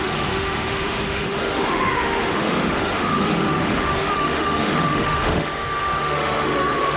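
Deutz-Fahr Agrolux 80 hp 4x4 tractor engine running hard under load as it drags a harrow through dry soil, with a steady high whine over the engine. A brief knock comes late on.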